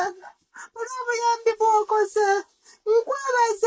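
A woman speaking in a high, strained, tearful voice, her words drawn out in long held tones like a lament, with two short pauses.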